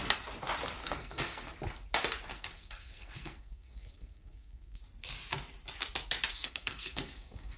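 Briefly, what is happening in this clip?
Irregular rustling, scuffing and light thumps as a Maine coon kitten pounces and bats at a feather wand toy on a backdrop.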